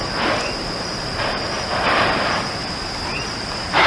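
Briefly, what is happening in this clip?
Kīlauea lava fountain erupting from a fissure, giving off uneven surges of rushing, gushing noise.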